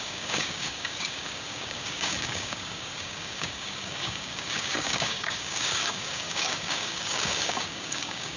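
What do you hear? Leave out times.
Knife shaving and scraping green bamboo in short, irregular strokes, with sharp clicks and rasps between quieter moments.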